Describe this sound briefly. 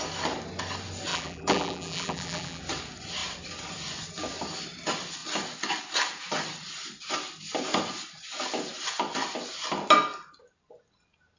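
Wooden spatula scraping and stirring semolina roasting in ghee in a stainless steel kadhai, a steady run of scrapes against the metal.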